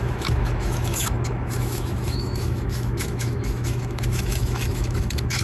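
Fingers pressing perlite-rich potting soil around a cedar seedling in a small plastic pot: scattered small crunching clicks and scratches.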